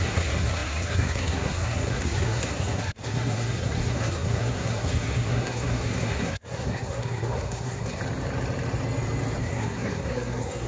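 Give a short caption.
1953 Westinghouse automatic front-loading washing machine running through its wash cycle.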